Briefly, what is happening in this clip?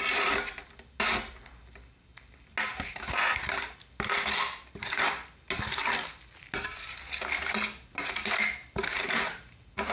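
Two metal spatulas clacking and scraping on the frozen steel plate of a rolled ice cream machine, chopping Cheetos into a pink ice cream base. The strokes start as quick taps.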